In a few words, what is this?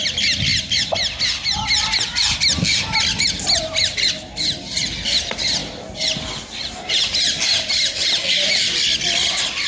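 bird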